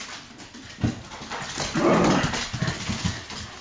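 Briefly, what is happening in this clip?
Dogs at play.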